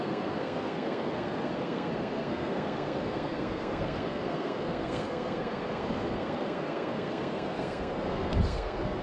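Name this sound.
river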